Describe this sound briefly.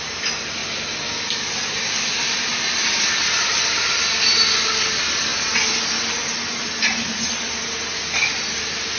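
A steady engine-like hum with a hiss on top, and a few light clicks of parts being handled.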